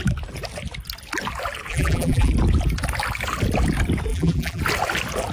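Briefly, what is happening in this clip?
Paddle strokes through lake water beside an inflatable Alpacka packraft.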